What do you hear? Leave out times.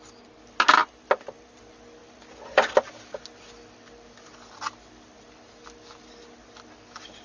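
Scattered short knocks and taps as a stretched canvas and a paintbrush are handled and set against a cardboard-covered work surface, about seven in all, some in quick pairs. A faint steady hum runs underneath.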